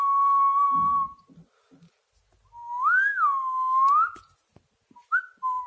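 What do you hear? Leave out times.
A person whistling a few short notes around one pitch.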